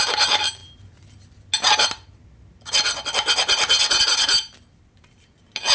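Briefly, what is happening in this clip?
Flat hand file deburring the edge of a square metal tube, rasping strokes that come in bursts with short pauses between them, some quick and short.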